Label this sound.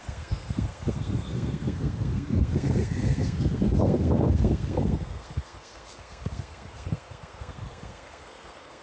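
wind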